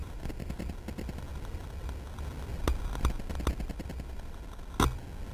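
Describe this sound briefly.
Skiing through deep powder: a steady low muffled rumble of motion and wind, with irregular sharp knocks and clicks scattered through it.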